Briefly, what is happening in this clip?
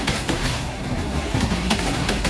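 Freight train passing close at speed: a steady rolling rumble with the wheels clacking repeatedly over rail joints.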